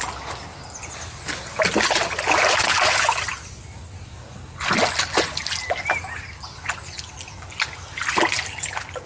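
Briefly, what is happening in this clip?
A hooked tench splashing at the surface in irregular bursts as it is played close in on the rod.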